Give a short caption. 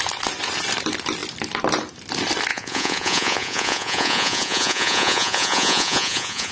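Thin clear plastic wrap crinkling and crackling almost without a break as gloved hands squeeze and peel it off a squishy toy, with a few short pauses.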